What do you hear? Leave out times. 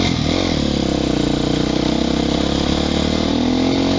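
Yamaha YZ450F single-cylinder four-stroke dirt-bike engine running under way, its revs repeatedly climbing and dropping back, with a steady rush of wind over the microphone.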